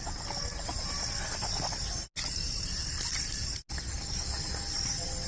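Steady high-pitched chirring of insects, crickets by the sound of it, over low outdoor background noise. The sound drops out completely for an instant twice.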